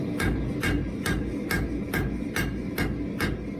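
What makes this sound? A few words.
blacksmith hammer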